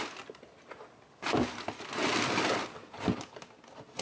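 Tissue paper rustling and crinkling as sneakers are lifted out of a shoebox, with a louder rustle in the middle. A few light knocks follow as the shoes are set down on the cardboard box.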